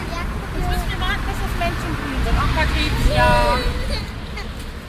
mettmann, jubiläumsplatz, straßenkreuzung - mettmann, jubilaeumsplatz, straßenkreuzung
verkehrserziehung an einer grossen straßenkreuzung, mittags
project: : resonanzen - neanderland - social ambiences/ listen to the people - in & outdoor nearfield recordings